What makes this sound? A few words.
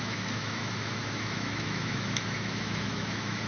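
room hum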